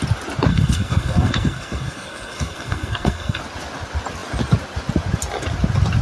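Hooves of a ridden horse walking along a trail: irregular low thuds and sharp clicks of each step.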